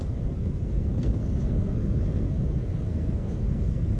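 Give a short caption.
Wind buffeting the camera microphone: a loud, steady low rumble with faint voices under it.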